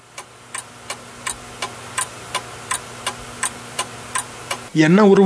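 Clock ticking steadily, about three faint ticks a second, over a low steady hum. A man's voice cuts in near the end.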